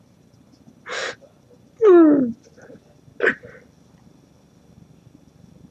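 A young man sniffling and acting out crying: a sniff about a second in, then a loud sob that falls in pitch about two seconds in, then another short sniff.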